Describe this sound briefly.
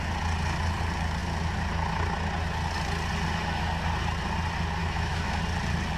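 An engine idling steadily: a constant low hum with a faint whine above it, unchanging throughout.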